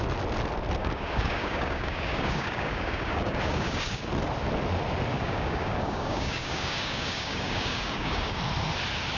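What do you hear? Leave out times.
Freefall wind rushing over a helmet camera's microphone, loud and steady.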